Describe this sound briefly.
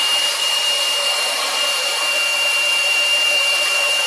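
CNC router spindle, a router motor spinning a 1/2" straight carbide bit at about 20,000 rpm, with a steady high whine while it cuts an arch into a wooden rail.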